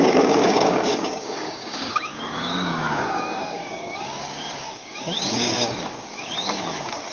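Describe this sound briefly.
Radio-controlled model biplane's motor and propeller.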